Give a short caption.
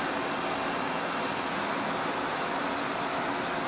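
Haas VF-3 CNC vertical mill running.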